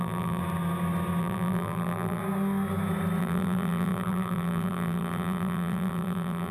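DJI Phantom quadcopter's motors and propellers whirring steadily close to the on-board camera, their pitch shifting slightly as the drone adjusts its flight.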